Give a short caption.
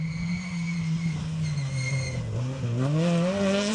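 Rally car on a gravel stage, its engine at full throttle with the revs repeatedly rising and dropping.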